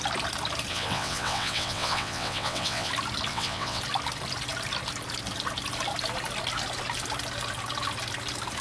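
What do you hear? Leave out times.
Steady trickle of water running into a small pond, with small splashes and stirring as a hand searches through the water.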